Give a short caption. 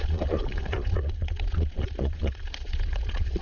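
Muffled rushing and gurgling of water around a submerged camera while swimming, with many small knocks and clicks throughout.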